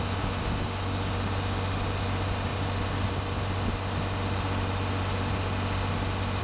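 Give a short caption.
Farm tractor engine running steadily at idle.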